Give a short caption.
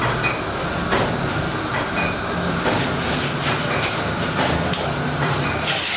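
Sachet water packaging machine running: a loud, steady mechanical clatter with a hiss, marked by regular clicks and knocks from its repeating cycle.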